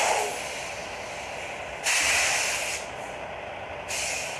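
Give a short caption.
Semi-truck idling with its air brakes hissing.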